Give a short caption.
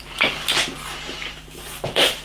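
A man chewing a mouthful of toast spread with crunchy peanut butter.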